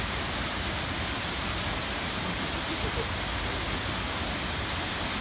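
Steady rushing noise of a waterfall, even and unbroken.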